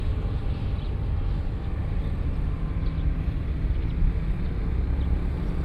花蓮市, Taiwan - In the Square
In the Square, Birds singing, Traffic Sound
Binaural recordings
Zoom H4n+ Soundman OKM II